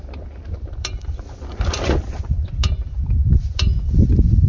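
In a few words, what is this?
brake adjuster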